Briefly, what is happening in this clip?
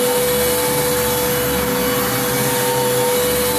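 Bissell Lift-Off Revolution Turbo upright vacuum cleaner running on a carpeted rug: a steady motor whine over a constant rush of air.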